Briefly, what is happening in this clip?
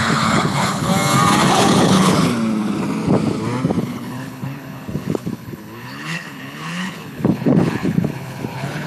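Yamaha Enticer 340 snowmobile's two-stroke engine revving as the sled rides by through the snow, its pitch rising and falling with the throttle.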